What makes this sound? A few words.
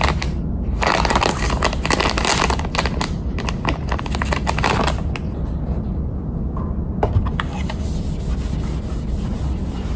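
paper rustling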